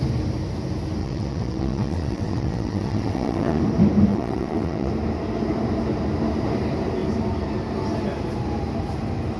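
Docklands Light Railway train heard from inside the front car: steady running noise of wheels on rail and traction drive, with a brief louder thump about four seconds in. Faint falling tones near the end as it slows into a station.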